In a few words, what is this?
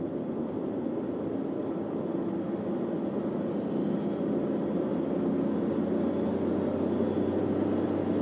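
car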